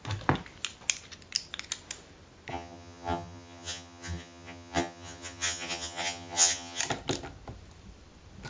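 Hand screwdriver driving small screws through a metal flange into plywood: a faint, quick string of light metallic clicks and scrapes that dies away near the end.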